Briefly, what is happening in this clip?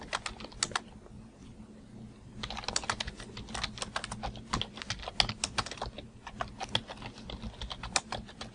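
Computer keyboard being typed on in irregular runs of key clicks with short pauses between them, as a sentence of text is entered.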